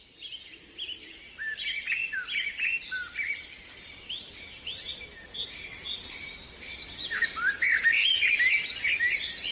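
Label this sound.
bird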